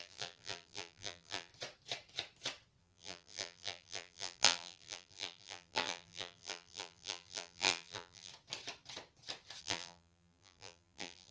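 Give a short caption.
A tarot deck being shuffled by hand.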